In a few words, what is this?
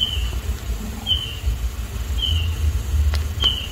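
chirp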